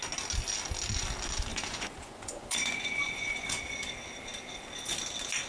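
Toy spinning top spinning on the floor with a thin, steady metallic ringing whir. About three seconds in it is launched again with a sharp clink and rings on.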